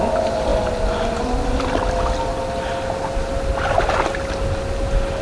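A steady machine whine holding one pitch, sagging slightly about a second in, over a low rumble. A short splashy noise comes about three and a half seconds in.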